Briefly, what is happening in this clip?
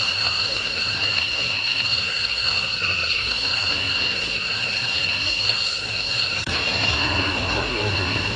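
Boeing F-15C Eagle's twin Pratt & Whitney F100 turbofans running at taxi power: a steady high-pitched whine over a jet rumble.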